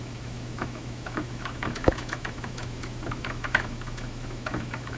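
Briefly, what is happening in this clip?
Computer keyboard typing in three short runs of keystrokes, over a steady low hum.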